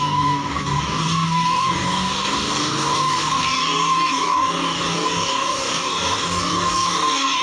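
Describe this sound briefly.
Classic Ford Mustang doing donuts: rear tyres squealing steadily on the tarmac while the engine revs rise and fall.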